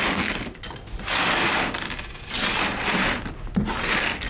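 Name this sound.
broom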